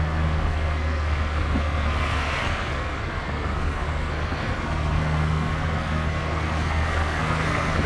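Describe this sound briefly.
Inside a moving Volkswagen taxi: the car's engine hums low under the road and tyre noise, swelling and easing several times as the car speeds up and slows in traffic.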